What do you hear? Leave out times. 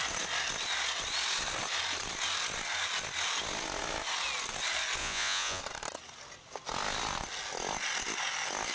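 Corded electric demolition hammer chiselling into a concrete floor. It runs in long bursts.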